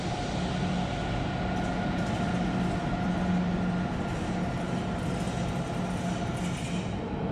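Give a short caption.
Electric passenger trains running through a station hall.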